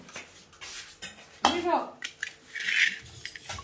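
Stainless steel plates and bowls clinking and knocking as they are handled and set down on a tiled floor, a series of short sharp clinks.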